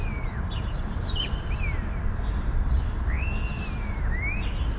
Antwerpsesteenweg, Brussel, België - President Garden i
Early Morning Recording / Birds on a Rooftop - Garden President Brussels Hotel
Brussels North
Urban Sonic Environment Pandemic
24 March 2020, 06:43